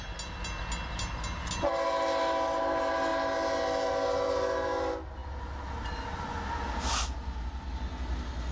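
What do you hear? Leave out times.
Diesel freight locomotive's multi-tone air horn at a grade crossing.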